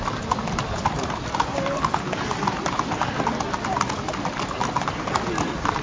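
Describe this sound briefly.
Horses' hooves clip-clopping at a walk on a paved path, many irregular steps from several horses being led round, with a steady murmur of people talking in the background.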